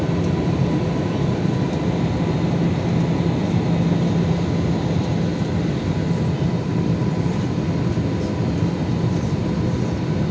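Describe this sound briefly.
Steady airliner cabin noise in cruise: the underwing turbofan engine's drone mixed with rushing airflow, with a few faint steady tones on top.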